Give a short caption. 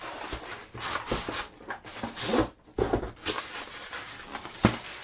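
Packaging rustling and scraping in irregular bursts as a boxed set of floor scales is handled and unpacked.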